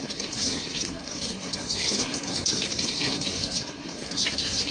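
Running water splashing over hair and into a basin as bleach is rinsed out, poured over the head from a clear plastic cup: a steady rush with many small splashes and drips.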